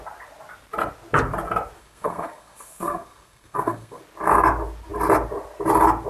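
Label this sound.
scissors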